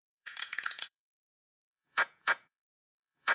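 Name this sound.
clock ticking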